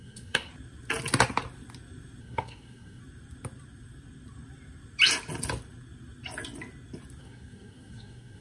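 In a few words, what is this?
pouring oil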